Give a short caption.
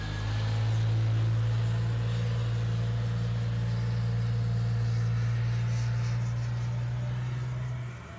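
Diesel engines of large mining haul trucks running at steady speed.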